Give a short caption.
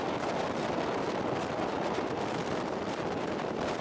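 Steam-hauled train running at speed, heard from an open carriage window: a steady rush of wind over the microphone mixed with the running noise of the train on the rails.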